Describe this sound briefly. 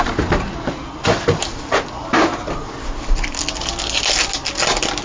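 Trading-card box wrap slit with a cutter.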